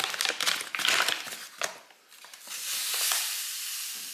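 A plastic bag of white sugar crinkling as it is opened and handled. Then granulated sugar pours from the bag into a glass measuring cup with a steady hiss, which stops abruptly near the end.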